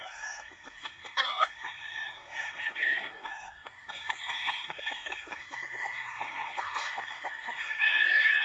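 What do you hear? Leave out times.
Several gamefowl roosters crowing one after another and overlapping, with clucking in between.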